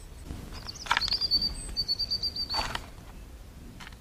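A bird's fast, even trill on one high pitch, lasting about two seconds. It is bracketed by two short clicks.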